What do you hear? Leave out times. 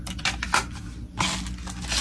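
Plastic packaging being handled.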